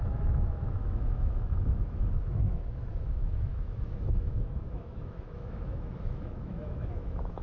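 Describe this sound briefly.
Wind buffeting the microphone over the rumble of an electric unicycle's tyre rolling on concrete and brick paving, with a faint whine that rises and falls in pitch.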